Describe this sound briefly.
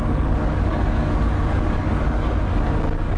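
New Holland C185 compact track loader's diesel engine running steadily under load. Its hydraulics drive a converted 3-point snowblower that is throwing snow. The sound is a continuous low rumble with a steady hum.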